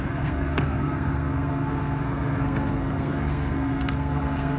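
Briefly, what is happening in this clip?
Boat engine running steadily at an even speed, a constant low drone.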